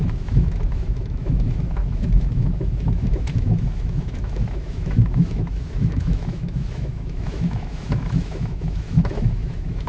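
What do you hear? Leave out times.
Wind buffeting the microphone: a gusty low rumble with irregular surges.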